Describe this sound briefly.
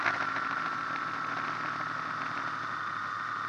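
Motorcycle engine running steadily while riding along a road, its note drifting up and down with the throttle, over road and wind noise.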